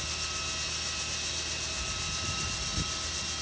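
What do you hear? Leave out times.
Robinson R44 Raven II helicopter idling on the ground, its six-cylinder Lycoming piston engine running steadily with the main rotor turning at low speed.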